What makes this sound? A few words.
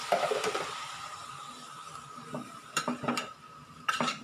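frying food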